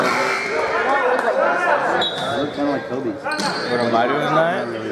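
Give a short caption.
Sound of an indoor basketball game: the ball bouncing and players moving on the hardwood court, under overlapping shouts and chatter from players and spectators, echoing in a large gym.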